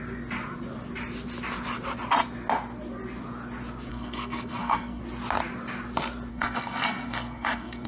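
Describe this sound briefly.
Kitchen knife cutting slices of white bread into cubes, its blade knocking on the cutting board in irregular sharp taps.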